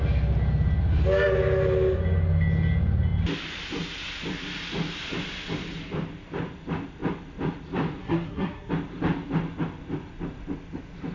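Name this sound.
steam locomotive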